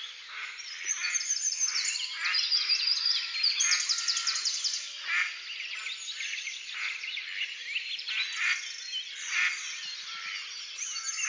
Unnamed Road, Colomieu, France - 19990502 0421 lac-arboriaz 00-21-47.055 00-45-12.666
19990502_0421_lac-arboriaz
tascam DAP1 (DAT), Micro Tellinga, logiciel samplitude 5.1
2 May 1999, ~04:00